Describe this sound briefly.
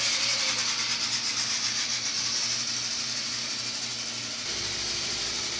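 Electric motor and gear drivetrain of a Vaterra Slickrock RC rock crawler. It gives a few short whirring bursts.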